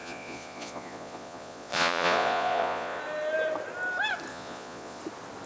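A single gunshot about one and a half seconds in, its echo dying away over the next couple of seconds. Hunting hounds bay before and after it in drawn-out, pitched cries.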